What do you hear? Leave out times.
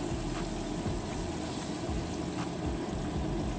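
Breaded chicken strips sizzling steadily in hot frying oil in a shallow pan, with scattered small pops over a low, steady drone.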